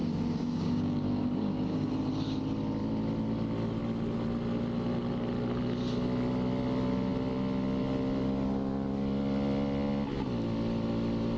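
Honda Grom's small single-cylinder engine running under way on the road, its pitch climbing slowly, then dropping suddenly about ten and a half seconds in and settling lower.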